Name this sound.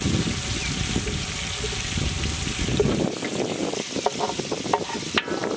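frying food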